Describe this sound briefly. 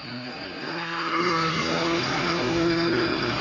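DC spindle motor on a DIY CNC machine, under PWM speed control near 5,000 RPM, running a Dremel 1/8-inch bit as it cuts a pocket in aspen: a steady machine whine made of several even tones.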